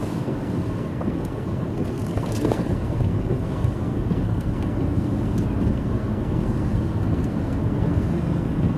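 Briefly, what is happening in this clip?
Car engine and tyre noise heard from inside a car running at speed beside another car: a steady engine drone under road and wind noise.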